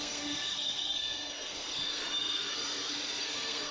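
Electric air-mattress pump running steadily, blowing air through its hose into the side tube of a PVC inflatable boat.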